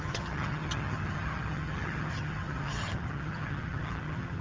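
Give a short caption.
Steady low outdoor background rumble.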